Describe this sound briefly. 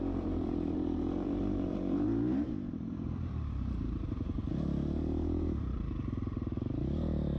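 Dirt bike engine running hard on a trail ride, its revs climbing and dropping again and again as the rider works the throttle and gears, with rattling from the rough trail.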